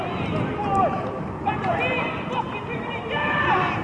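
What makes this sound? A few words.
shouting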